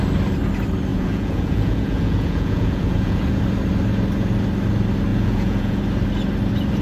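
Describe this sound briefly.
A truck's engine running steadily while driving, with road noise, and a few isolated sharp clicks.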